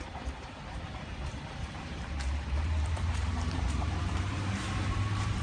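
A motor vehicle's engine running on the street, getting louder about two and a half seconds in and slowly rising in pitch, with scattered faint clicks.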